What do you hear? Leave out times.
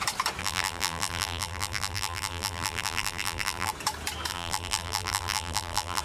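Metal spoon beating an egg mixture in a small steel bowl.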